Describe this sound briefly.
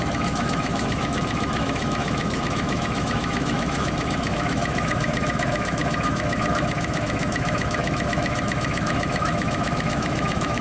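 Facial tissue folding machine running at production speed: a loud, steady, rapid mechanical clatter from its rolls and folding gear.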